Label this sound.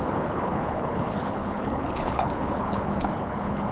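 ambience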